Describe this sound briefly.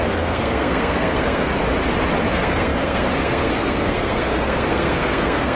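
Heavy rain pouring down in a windstorm, a loud, steady hiss of downpour.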